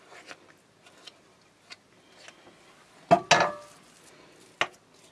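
Small metal spoon working a crumbly topping in a glass baking dish: faint scrapes and ticks, then two sharp clinks that ring briefly about three seconds in, and one more clink near the end.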